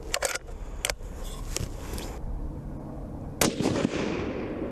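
Bolt of a Ruger Precision Rifle worked with a few sharp metallic clicks, then about three and a half seconds in a single 6.5 Creedmoor rifle shot whose echo fades over about a second.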